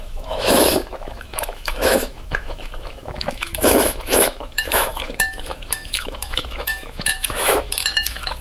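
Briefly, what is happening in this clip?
A person slurping and chewing spicy instant fire noodles in many short bursts, with metal chopsticks clinking against a glass bowl now and then.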